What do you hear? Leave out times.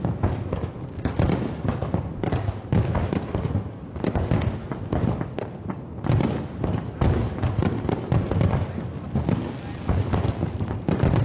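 A long string of firecrackers going off: a continuous, rapid run of sharp cracks and bangs.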